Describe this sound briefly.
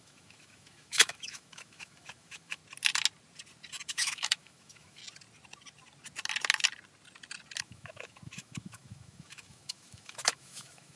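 Gloved hands wiping and handling a Stihl MS170C chainsaw's plastic housing with a cloth rag: irregular rubbing swishes with small clicks and knocks as the saw is gripped and turned.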